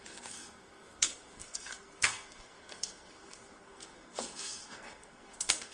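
Short, sharp taps of a chef's knife on a wooden chopping board, about four of them, as fat is trimmed from raw chicken meat. The loudest comes a little over one and a half seconds in.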